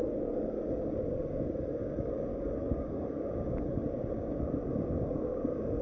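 Steady, muffled low rumble of aerated, circulating water in a fish tank: air bubbles and pumped flow, heard with the camera under the water. Two sharp knocks near the end.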